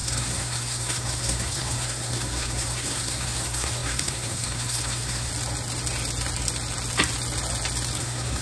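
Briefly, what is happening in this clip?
Yellow squash and onions frying in oil in a cast-iron skillet over medium-high heat, a steady sizzle as they brown.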